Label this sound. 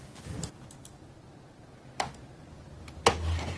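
computer mouse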